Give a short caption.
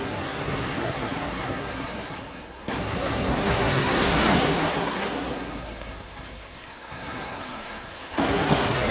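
Surf breaking and washing up a beach, a steady rushing wash.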